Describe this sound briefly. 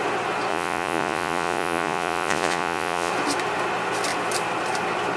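Steady mechanical room hum, like a fan or air conditioning, with a few faint clicks and rustles from handling the brush and parchment paper.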